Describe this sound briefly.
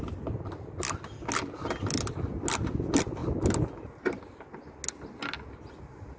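Hand screwdriver backing Phillips screws out of a plastic lift gate trim panel.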